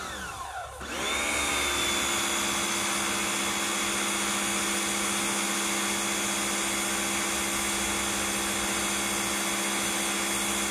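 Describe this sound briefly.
Electric pressure washer starting up with a short rising whine when the trigger is pulled.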